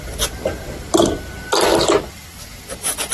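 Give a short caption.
Crayon scratching on paper in quick short strokes.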